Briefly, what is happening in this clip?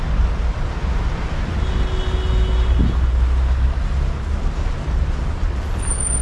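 Steady city road-traffic rumble of passing vehicles.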